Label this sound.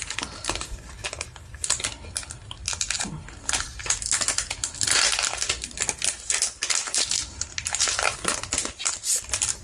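foil wrapper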